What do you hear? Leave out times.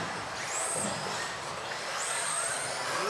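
Several electric RC off-road buggies racing, their motors whining in rising and falling glides as they speed up and slow down, the whines overlapping.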